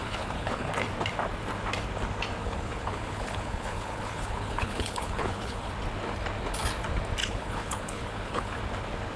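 A person eating by hand: chewing, with small clicks and squishes from fingers working food and a lettuce leaf, over a steady low hum.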